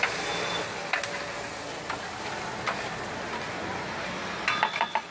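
Egg and masala mixture sizzling on a large flat griddle, with a metal spatula now and then scraping and clacking on the plate, and a quick run of clacks near the end.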